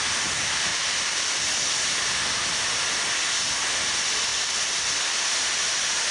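Steam locomotive letting off steam: a steady, loud hiss with no exhaust beats.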